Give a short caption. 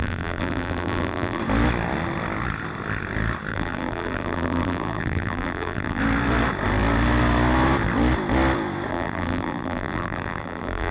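Sport quad (ATV) engine revving hard and rising in pitch again and again, with the throttle briefly dropping off and picking back up several times. Heavy wind rumble on the helmet-mounted microphone runs underneath.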